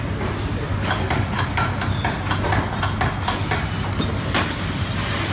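Steady low hum of workshop machinery. Over it, between about one and four and a half seconds in, comes an irregular run of about a dozen sharp clicks and taps.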